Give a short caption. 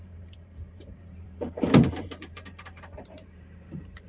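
Mini excavator engine running at a steady idle.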